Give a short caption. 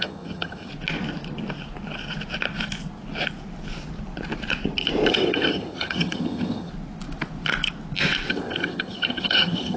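Small irregular clicks and ticks from a Shimano Curado DC baitcasting reel's parts being handled and a threaded cap being screwed on by hand.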